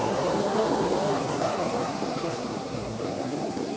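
Ocean surf washing up a sandy beach: a steady rush of breaking and receding waves.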